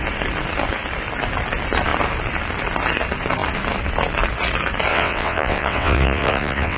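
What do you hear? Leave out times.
Heavy rain falling, a dense, even patter of drops that swells and eases a little.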